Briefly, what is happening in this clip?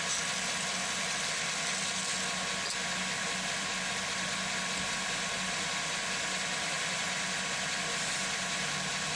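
Chevrolet Silverado 1500's engine idling steadily.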